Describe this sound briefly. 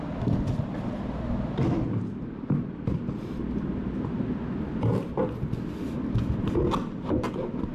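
Boxes and packaging being handled and opened by hand: scattered clicks, knocks and rustles of cardboard and plastic over steady background noise.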